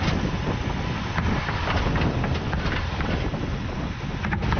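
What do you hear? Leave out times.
A Ford Bronco prototype driving. First a steady drone heard from under the body.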